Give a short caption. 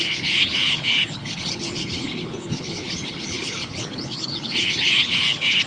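Green bee-eater (Merops orientalis) calling.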